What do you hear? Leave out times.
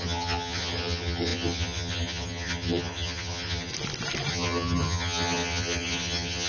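Chicken pieces simmering in a spiced sauce in a steel wok, bubbling steadily. After a cut.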